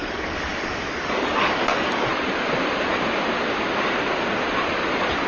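Steady rush of flowing stream water, with one sharp crack about one and a half seconds in, the loudest sound, and a smaller click near the end. A faint high steady tone joins from just before the crack.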